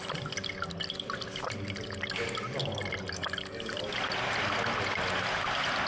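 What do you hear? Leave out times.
Water trickling with scattered drips over a steady low machine hum.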